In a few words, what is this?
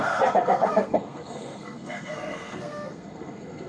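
rooster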